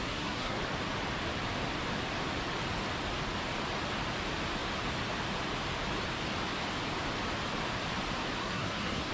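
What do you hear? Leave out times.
Waterfall pouring onto rocks into a pool: a steady, unbroken rush of falling water.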